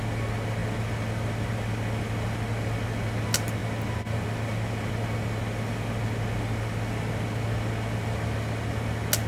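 A steady low mechanical hum, with two short, sharp snaps about six seconds apart; the first comes as a compound bow is shot.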